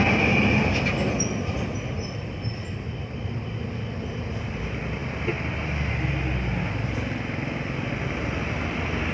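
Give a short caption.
Road traffic going past.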